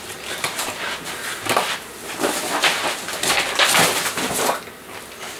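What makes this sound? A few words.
fabric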